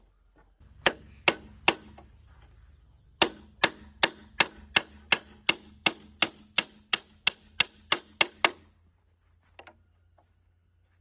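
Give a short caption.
A tool striking wood: three sharp blows, a short pause.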